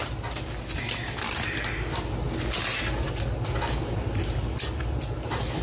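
Aluminium foil packets being handled and opened: faint crinkling and rustling with scattered small clicks and taps, and one sharper click a little before the end.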